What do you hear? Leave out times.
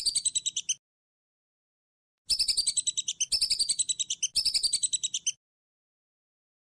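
Whistling duck (belibis) calling.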